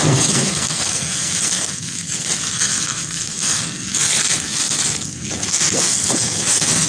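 Plastic bag crinkling and rustling as hands fold and handle it, in uneven surges.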